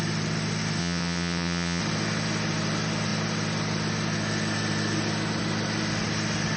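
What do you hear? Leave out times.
Caterpillar D5M LGP crawler dozer's diesel engine running at high revs.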